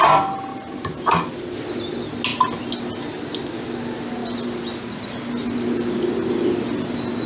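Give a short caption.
A white ceramic bowl set down inside a stainless steel pot, clinking and ringing against the pot and the upturned saucer beneath it several times.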